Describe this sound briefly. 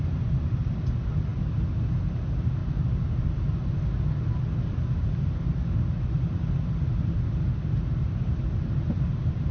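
Steady low rumble of a Boeing 777-300 airliner cabin in flight: engine and airflow noise heard from a rear window seat.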